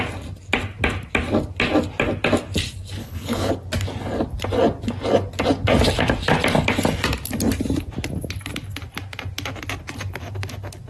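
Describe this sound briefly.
Long fingernails and metal rings tapping and scratching on household objects, a glass kettle among them: quick clusters of clicks and taps.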